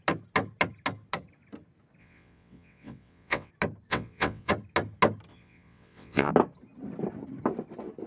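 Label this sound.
wood striking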